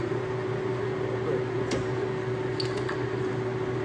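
Steady machine hum with one constant tone, consistent with the LeBlond Regal lathe running. A few light metallic clicks sound from the tailstock clamp lever as it is worked.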